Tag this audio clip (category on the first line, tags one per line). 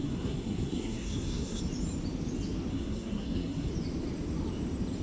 Soundscapes > Nature
phenological-recording
artistic-intervention
weather-data
natural-soundscape
modified-soundscape
nature
raspberry-pi
soundscape
data-to-sound
field-recording
Dendrophone
sound-installation
alice-holt-forest